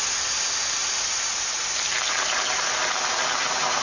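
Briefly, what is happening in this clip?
Steady mechanical running noise with hiss, and a faint high whine that slowly falls in pitch.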